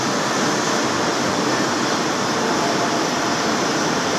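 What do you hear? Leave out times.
Large CNC lathe turning a steel roll: steady noise of the running machine and the tool cutting, without breaks or changes.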